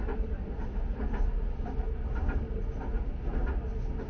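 Busan–Gimhae Light Rail car running at speed, heard from inside the car: a steady low rumble with a faint running hiss and a few light clicks.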